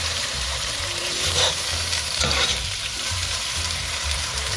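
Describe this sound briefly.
Ground beef sizzling as it browns in hot oil in a vitrified steel pot.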